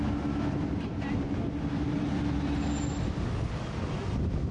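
Street traffic with a car engine running at low speed, a steady low hum that stops about three seconds in. After that only an even rush of wind noise is left.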